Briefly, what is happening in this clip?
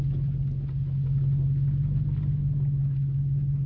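An engine running with a steady low drone.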